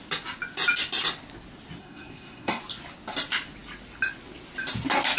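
Metal spoons and forks clinking and scraping against china plates and a serving pan as people serve themselves food and eat. The clinks come in small scattered clusters, some ringing briefly, with the busiest and loudest run near the end.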